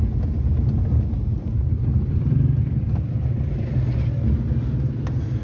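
Car engine and road rumble heard from inside the cabin while driving: a steady low rumble, with a few faint clicks.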